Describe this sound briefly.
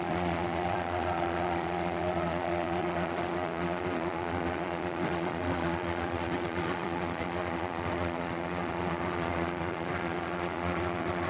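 Inside an MTR M-train electric metro car running between stations: steady wheel and running rumble with a steady motor whine.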